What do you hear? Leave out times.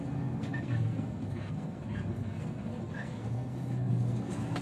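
Kyiv-12.03 trolleybus under way, heard from inside the passenger cabin: a steady low hum that swells and eases a few times over road noise, with scattered small clicks and rattles.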